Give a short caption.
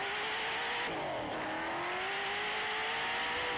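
Hennessey Venom GT's twin-turbo V8 at full throttle, rising in pitch as the car accelerates hard.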